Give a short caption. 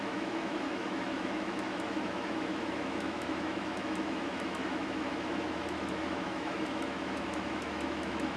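Steady mechanical whir and hum of a running fan unit.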